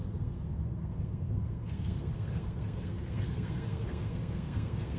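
Steady low background rumble, with a hiss that comes up about two seconds in.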